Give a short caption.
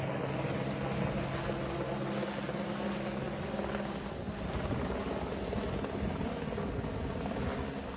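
Helicopter hovering and flying overhead while carrying a load slung on a long cable.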